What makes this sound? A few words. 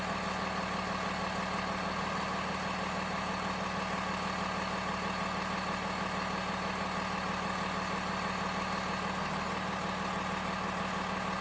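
truck engine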